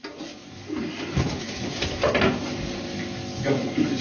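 Low room noise in a small venue, with a few short knocks and clatters, the loudest a couple of seconds in.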